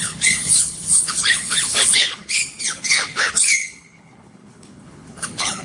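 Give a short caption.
Baby long-tailed macaque screaming in distress while an adult grips its tail.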